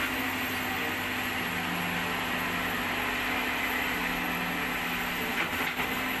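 Komatsu PC200 crawler excavator's diesel engine running steadily under working load as the boom and bucket dig mud.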